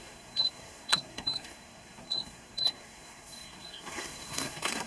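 An excavator's immobiliser keypad beeping as the code is keyed in: five short, high beeps one after another over about two and a half seconds, one with a click of the key press.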